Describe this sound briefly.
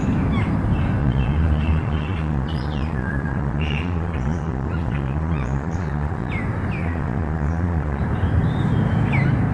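Small birds chirping with many short, quick calls over a steady low background rumble, recorded outdoors on a smartphone microphone.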